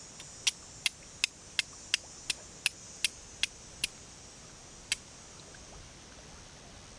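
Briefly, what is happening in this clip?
Steel striker hitting a flint again and again.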